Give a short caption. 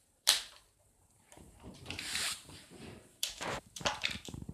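Hard plastic toys clicking, knocking and clattering as a white toy car-transporter truck and its small toy cars are handled and pushed together.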